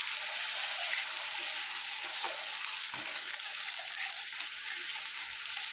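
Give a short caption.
Hot oil sizzling steadily in a large aluminium kadai as thick tomato-onion gravy is poured into it.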